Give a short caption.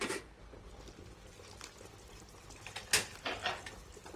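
Cutlery and plates clinking at a dinner table: a scatter of short, sharp clinks and knocks.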